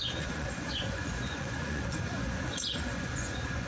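Birds chirping a few times, short falling calls, over a faint, high, steady pulsing insect trill.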